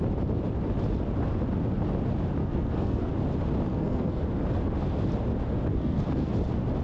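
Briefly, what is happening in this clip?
Steady, loud rumbling of wind buffeting the microphone, heaviest in the low end, with no distinct events.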